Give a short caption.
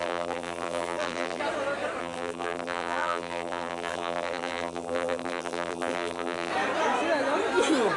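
Crowd chatter: many voices talking over one another at once.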